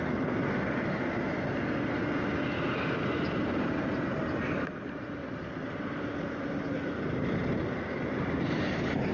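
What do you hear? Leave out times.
Kenworth semi truck's diesel engine running as the tractor-trailer rolls slowly, a steady rumble with a low hum.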